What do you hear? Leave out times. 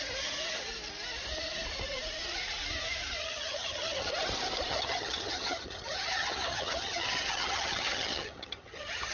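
Radio-controlled rock crawler's drive motor and gearbox whining under throttle, the pitch wavering up and down as it crawls, over the crunch and scrape of its tyres on rock and gravel.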